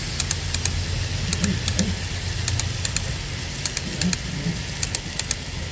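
Model train cars rolling past on the track: a steady low hum with a run of light clicks, often in pairs, as the wheels pass over the rail joints. The clicks stop near the end as the last car goes by.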